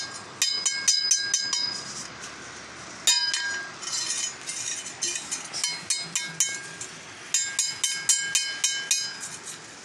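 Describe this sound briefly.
A long steel tyre bar strikes and pries against the steel wheel rim of a Mahindra Bolero Camper, giving repeated ringing metallic clinks.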